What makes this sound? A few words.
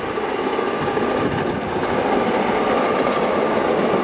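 subway train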